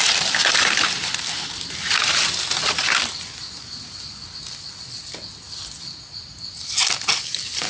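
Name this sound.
rustling leaves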